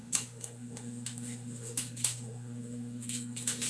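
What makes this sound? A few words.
chewing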